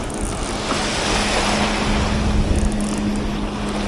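Wind on the microphone over small waves lapping at the shore, with the steady hum of a distant boat engine across the bay.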